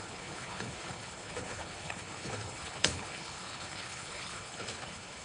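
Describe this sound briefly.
Kitchen sounds: a steady hiss with scattered light clicks and knocks.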